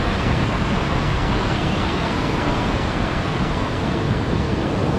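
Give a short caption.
Waterfall pouring into a rocky pool: a constant, even rush of falling water.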